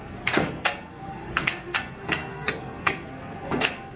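Arcade basketball machine being played: balls knock against the backboard and rim in a quick, irregular series, two or three a second, with faint steady arcade-machine tones behind.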